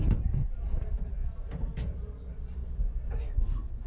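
A few sharp knocks and clatters from handling inside the cab of a parked military truck, over a low rumble.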